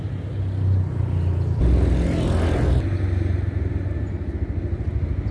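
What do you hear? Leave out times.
Small motorcycle and scooter engines running as bikes ride past on a road.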